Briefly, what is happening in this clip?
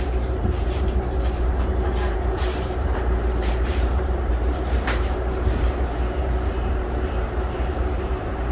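Cabin of a Calgary C-Train Siemens S200 light rail car standing at a station: a steady low rumble and constant hum from its onboard equipment, with a few sharp clicks.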